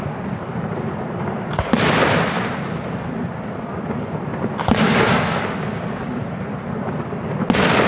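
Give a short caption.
Aerial firework shells bursting overhead.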